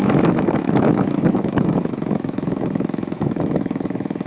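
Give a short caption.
Saito FA-72 single-cylinder four-stroke model aircraft engine, converted to spark ignition and running on a petrol mix, turning its propeller.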